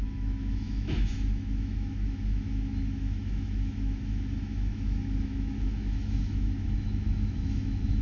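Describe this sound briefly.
Inside a Bergen light-rail tram: a steady low rumble and hum while it stands at the stop.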